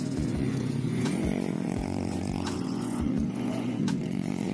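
Motocross dirt bike engines revving up and falling back as the bikes ride the dirt track, with the pitch rising and dropping several times.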